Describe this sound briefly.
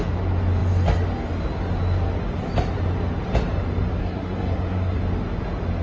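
NJ Transit bilevel passenger coaches rolling slowly past along the platform track.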